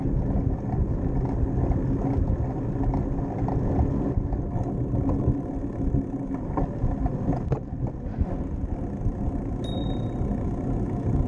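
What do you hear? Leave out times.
Steady low rumble of wind and tyre noise from a bicycle riding along a paved path.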